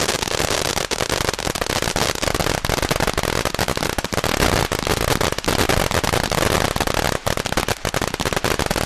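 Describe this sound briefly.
An 'Eye Poppin' safe-and-sane ground fountain firework hissing as it sprays sparks.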